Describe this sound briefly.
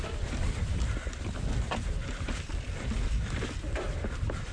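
Mountain bike descending a rough, rocky trail at speed: wind rumbling on the camera's microphone, with frequent knocks and rattles from the tyres striking stones and the bike shaking over them.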